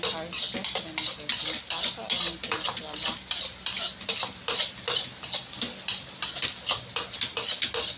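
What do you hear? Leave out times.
Metal spatula scraping and clinking against a wok in quick, even strokes as chopped onion is stir-fried, with sizzling underneath.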